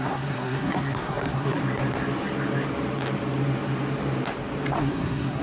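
Paper pages of a picture book being handled and turned, giving scattered sharp clicks and rustles, with a cluster of clicks about one and a half seconds in and a louder one near the end. Under them runs a steady low hum.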